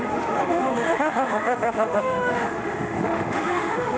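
Several people chattering at once in a passenger boat cabin, their voices overlapping, over a low steady engine hum.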